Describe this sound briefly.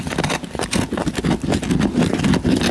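Australian cattle dog (blue heeler) gnawing on a large bone: an irregular stream of crunches, cracks and scrapes from teeth working the bone.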